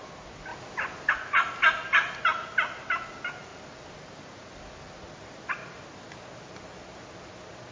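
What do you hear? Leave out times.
Turkey yelping.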